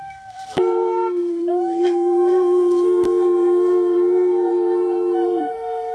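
Conch shells (shankha) blown in long, steady, overlapping notes, a second one joining about a second in after a brief lull; each note dips in pitch as it ends. Two short sharp clicks sound near the first and third seconds.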